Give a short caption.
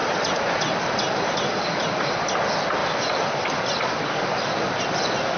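Outdoor background.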